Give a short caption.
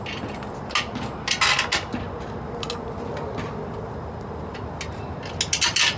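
Small metal screws clinking against the metal base of a patio heater as they are set in place by hand around the foot of the pole.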